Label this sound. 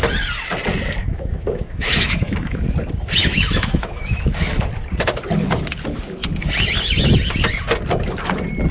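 wind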